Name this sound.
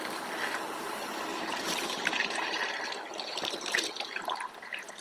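running water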